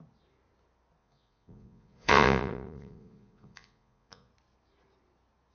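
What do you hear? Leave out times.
One sharp metal strike on a punch, driving it through the ring hole of a thin hardened-steel gauge into a beech board.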